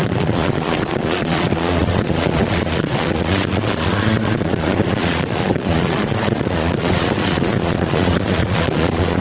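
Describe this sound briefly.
Fireworks going off in a dense, unbroken barrage: rapid crackles and pops over a steady rumble.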